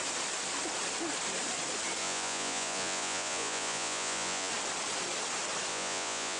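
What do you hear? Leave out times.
Falling water of a 25 m mountain waterfall rushing steadily.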